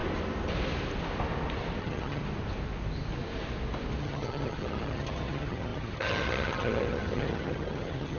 Berlin Marienkirche - church ambience
Marienkirche, church, ambience saturday afternoon, open for the public. binaural recording
11 September 2010, ~17:00